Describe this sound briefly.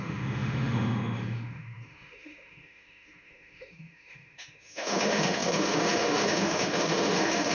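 Black domestic straight-stitch sewing machine stitching through cloth and a paper pattern.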